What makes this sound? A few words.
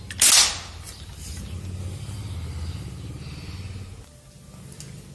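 air rifle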